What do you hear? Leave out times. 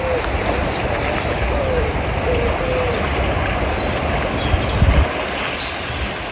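Sea waves washing steadily at high tide.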